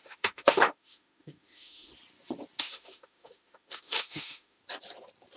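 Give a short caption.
White foam packing inserts rubbing and scraping against the cardboard box as they are worked loose, in irregular scrapes and rustles.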